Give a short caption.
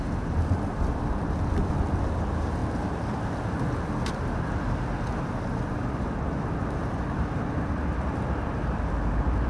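Road traffic on a bridge, a steady wash of passing vehicles.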